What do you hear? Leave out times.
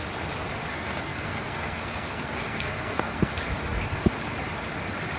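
Steady rain falling, an even hiss of many drops.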